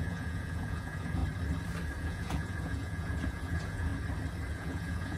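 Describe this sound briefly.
Miele W4449 front-loading washing machine tumbling a wash load: water and wet laundry sloshing in the drum, with a steady whine underneath throughout.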